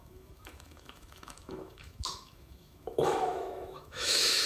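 Mouth sounds of a man drinking beer: quiet sipping and swallowing with small clicks, then a short voiced sigh and a loud breath near the end.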